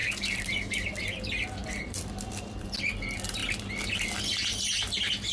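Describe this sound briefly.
A plastic Snickers wrapper crinkling and rustling as it is handled and peeled open.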